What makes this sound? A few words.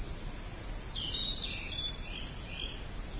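ambience, water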